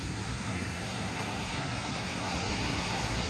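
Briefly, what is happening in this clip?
Wind buffeting the microphone as a steady low rumble, over the even hiss of surf washing on the beach.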